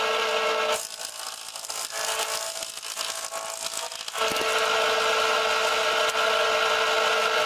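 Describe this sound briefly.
Electric jointer running and planing a pine 2x4.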